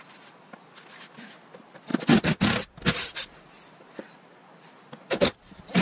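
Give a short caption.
Cordless power driver running in about six short bursts, spinning out the 10 mm bolts that hold a car's plastic under-engine splash pan.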